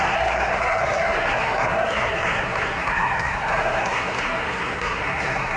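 Applause from a small audience, faint and dying away.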